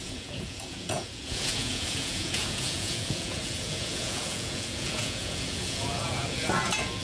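Cut prawn fritters and loh bak tipped from a stainless steel bowl into a thin plastic bag: plastic rustling and food and metal scraping, with a sharp click about a second in, over a steady sizzling hiss.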